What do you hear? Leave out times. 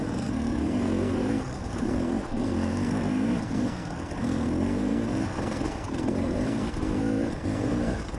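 KTM 300 XC two-stroke enduro engine heard from on the bike, its revs rising and falling continually as it is ridden along rough single track, with a few short knocks from the bike over the ground.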